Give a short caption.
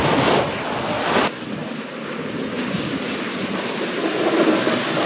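GMC Sierra pickup with a front snow plow pushing snow along a paved driveway: the blade shoving and scraping snow over the engine's running.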